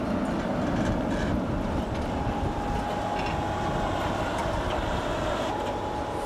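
Electric city tram rolling past close by, a steady rumble of wheels on rails, with a thin steady whine joining about two seconds in.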